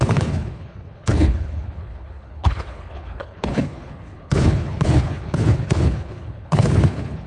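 Daylight fireworks bursting overhead: about ten loud, sharp bangs, each trailing off, coming faster in the second half.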